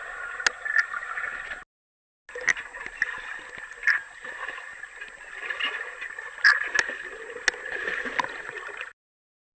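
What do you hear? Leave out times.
Pool water heard underwater as a swimmer strokes past: a steady watery rush dotted with frequent sharp clicks and pops from the strokes and bubbles, over a faint high whine.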